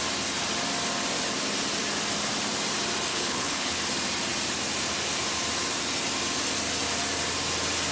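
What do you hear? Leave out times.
D&S Quicksilver touch-free rollover car wash running: its gantry sprays water over the car with a steady hiss, over a steady mechanical hum.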